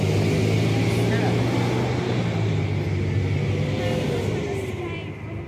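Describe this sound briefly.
A motor vehicle passing on the road.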